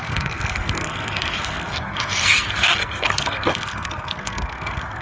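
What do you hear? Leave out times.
Plasti Dip rubber coating being peeled by hand off chrome grille trim.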